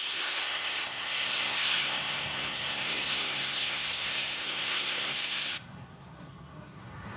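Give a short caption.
Oxy-acetylene cutting torch hissing steadily as it cuts through a steel pallet-racking upright.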